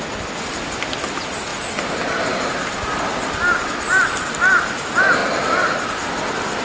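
A bird in the distance calling five short, arched notes about half a second apart, over the faint hiss of a quiet winter forest.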